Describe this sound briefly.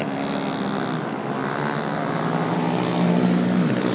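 Several pit bikes racing, their small single-cylinder engines revving up and down through the gears and overlapping one another.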